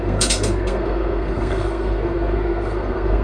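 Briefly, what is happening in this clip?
A short burst of a man's voice from an inserted film clip.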